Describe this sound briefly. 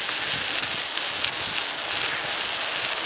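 Steady hiss of a bicycle rolling along cold pavement: tyre noise mixed with the rush of air past the bike, with a few faint ticks.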